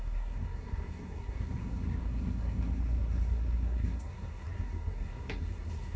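Alexander Dennis Enviro400 MMC double-decker bus running, heard from inside the saloon: a loud, deep engine rumble with a faint steady whine, easing slightly about four and a half seconds in. A single sharp click about five and a half seconds in.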